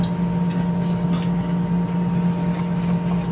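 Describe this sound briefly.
Table-side eating sounds: occasional short clicks and taps of chopsticks and dishes, with soft chewing, over a steady low electrical hum.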